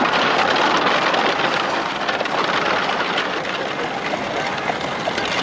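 Horse-drawn coach rolling through a busy street: a steady rumble and rattle of wheels, with hooves and crowd bustle.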